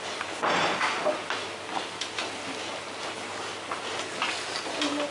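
Scattered light clicks and taps of a small knife and metal tart tin being worked on a wooden table while dough is cut out around the tin, with one sharper knock about a second in.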